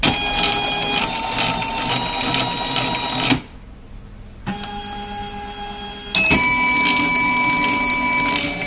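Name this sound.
stepper motor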